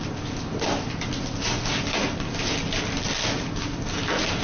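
Gift wrapping paper and packaging rustling and crinkling as presents are handled, in several short swishes about a second apart.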